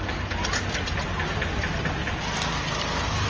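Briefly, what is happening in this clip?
Sugar syrup boiling hard in a metal pot over a wood fire, with quick pops and crackles from the frothing bubbles over a steady low hum.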